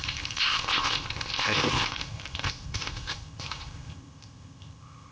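Foil wrapper of a Panini Absolute football card pack torn open by hand, crinkling, loudest just under two seconds in. It is followed by a few lighter rustles and clicks as the cards are handled.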